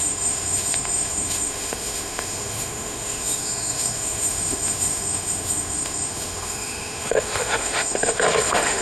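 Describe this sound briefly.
Insects trilling steadily at a high pitch.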